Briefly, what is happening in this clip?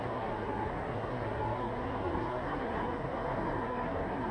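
Ocean surf breaking and washing up the beach in a steady rush.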